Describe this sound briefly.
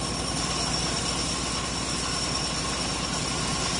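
Homemade bandsaw mill running steadily while its blade saws lengthwise through a mahogany plank.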